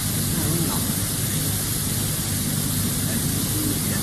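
Steady hiss of recording noise, with no distinct event.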